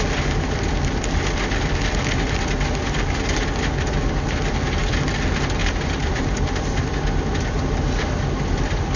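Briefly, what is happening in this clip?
Steady rain falling on puddles and wet ground, a constant patter of drops over a low rumble.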